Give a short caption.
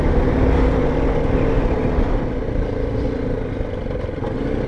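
BMW G 310 GS single-cylinder motorcycle engine running steadily under way.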